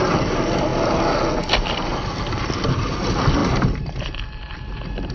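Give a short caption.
1/10-scale Traxxas TRX-4 RC crawler's electric motor and gears whining, the pitch rising and falling with the throttle, over the rough noise of the truck crawling across the terrain, with scattered small knocks.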